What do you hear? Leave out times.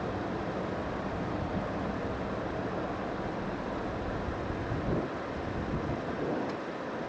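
Steady rumble of a widebody twin-jet airliner on final approach, heard from a distance under wind noise on the microphone.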